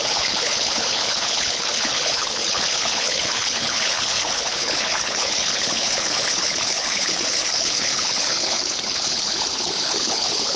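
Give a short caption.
Small mountain stream running and splashing over mossy boulders in a steady rush of water.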